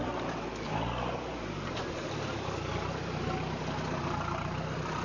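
Jeep Cherokee engine revving in repeated rises and falls, then running more steadily, as the 4x4 pulls away over muddy grass.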